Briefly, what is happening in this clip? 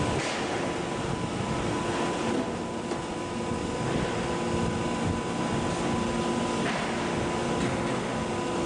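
Factory-floor noise in a stainless steel sink press shop: steady machinery hum with scattered metallic knocks and clanks.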